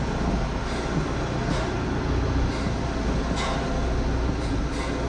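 Steady low machinery drone in an underground mine, with faint regular steps about once a second.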